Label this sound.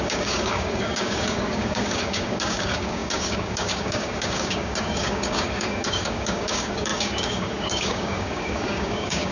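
griddle scraper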